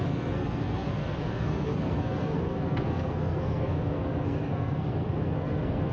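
Steady low mechanical hum, with a faint higher tone joining about two seconds in.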